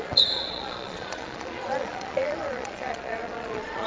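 A wrestling referee's whistle: one short, shrill blast about half a second in, stopping the action on the mat, over scattered voices of coaches and spectators in a large hall.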